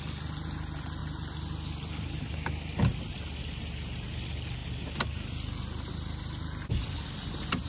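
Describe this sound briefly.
A small motor hums steadily with water trickling.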